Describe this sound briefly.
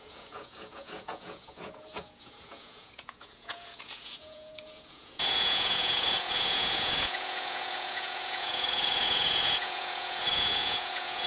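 Bandsaw cutting a thin wooden board.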